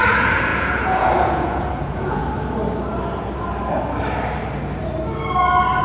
Miðbær, Reykjavik, Iceland - Playground in concert hall
Children running and screaming in corridor of Harpa concert hall